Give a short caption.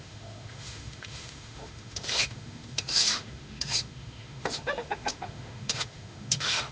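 Metal slotted spatula scraping and clinking against an iron karahi as boiled noodles are stirred and tossed, in irregular strokes over a low steady hum.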